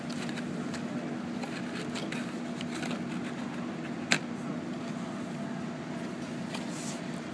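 Cardboard pop-up book being handled: faint rustles and light ticks of stiff paper, with one sharp click about four and a half seconds in, over a steady low room hum.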